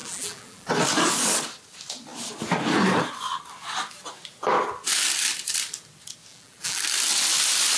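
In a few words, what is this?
paper packaging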